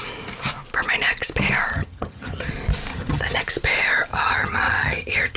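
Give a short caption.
A woman whispering close into a microphone, soft and breathy, with a few sharp clicks and taps between phrases.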